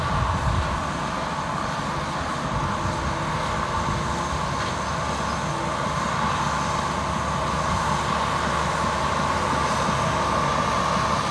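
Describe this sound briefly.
Small crawler dozer's diesel engine running steadily as it pushes dirt, with a steady whine over a low rumble.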